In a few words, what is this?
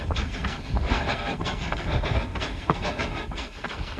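footsteps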